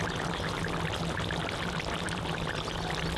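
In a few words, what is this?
cooking pot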